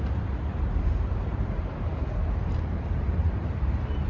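Outdoor street ambience: a steady low rumble with no distinct events.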